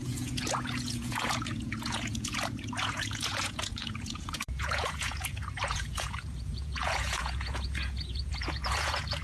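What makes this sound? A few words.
footsteps in grass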